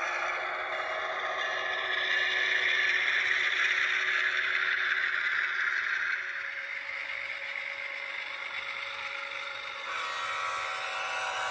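An HO-scale model freight train runs past: the freight cars' wheels clatter steadily on the track, mixed with the ES44AC model's LokSound V5 decoder playing diesel locomotive sound through its small speaker. The sound drops in level about six seconds in, and a steadier tone comes back near the end.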